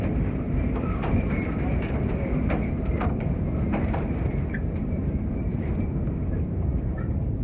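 Airport baggage claim carousel running: a steady low mechanical rumble with a few scattered clacks.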